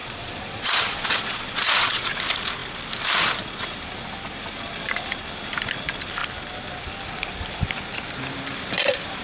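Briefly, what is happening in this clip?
Lighting a pile of dry leaves and twigs: a few short, sharp scratchy strikes and rustles as a lighter is worked at the kindling.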